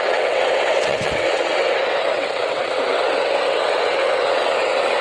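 Weather radio receiver hissing with steady, loud static, the sign of weak, noisy reception of the NOAA Weather Radio signal. A brief low thump just over a second in.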